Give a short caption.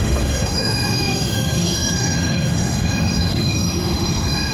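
Steady jet-engine whine and low rumble from aircraft on an airport apron, with several high steady tones over the noise.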